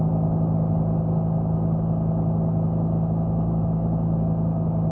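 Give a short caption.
Car engine running steadily under way, heard from inside the cabin with road noise.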